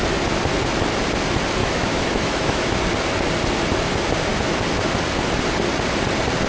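Steady hiss of background noise, with faint small ticks scattered through it.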